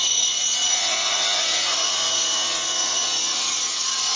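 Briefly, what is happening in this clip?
Table saw running steadily as it rips the uneven edge off a softwood board.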